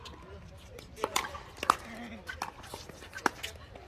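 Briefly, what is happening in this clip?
Pickleball rallies.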